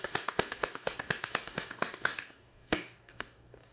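A deck of tarot cards being shuffled by hand: a quick patter of card clicks, about ten a second, that stops about two and a half seconds in. It is followed by a few single taps of cards near the end.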